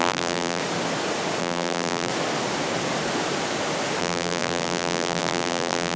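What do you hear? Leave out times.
Rushing river water, a steady hiss that jumps abruptly in level several times.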